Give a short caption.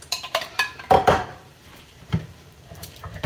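Metal kitchenware and dishes being handled at a kitchen sink: a series of light clinks and knocks.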